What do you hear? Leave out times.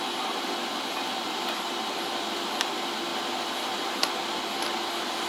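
Steady hum of an arc welding machine left running between tack welds, with no arc struck.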